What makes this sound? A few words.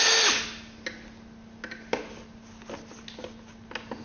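cordless drill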